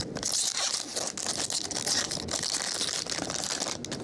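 Foil trading-card pack wrapper crinkling and crackling in the hands as it is torn open, with many small clicks. It stops shortly before the end.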